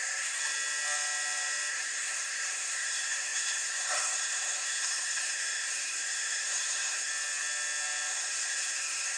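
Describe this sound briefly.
Vertical milling machine running.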